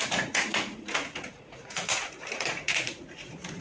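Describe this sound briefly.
Scissors cutting the clear plastic shrink-wrap on a box of brush pens: a string of irregular snips and clicks, with the thin film crackling as it is pulled and handled.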